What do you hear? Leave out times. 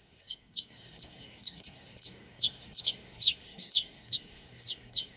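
Saffron finch (canário-da-terra, Sicalis flaveola) singing.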